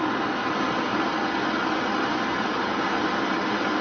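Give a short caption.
Vortex brazing torch burning MAP gas, its flame giving a loud, steady rushing hiss as it heats a seized rusty part to cherry red.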